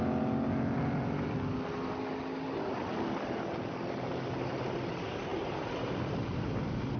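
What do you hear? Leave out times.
Two V8 cars, a Ford Mustang GT 5.0 and the car filming it, accelerating hard side by side. The engine notes climb through the gears.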